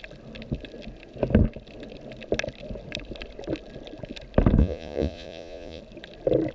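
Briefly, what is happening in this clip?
Muffled water noise heard underwater through a camera's waterproof housing: a steady low wash broken by irregular gurgles, whooshes and small clicks.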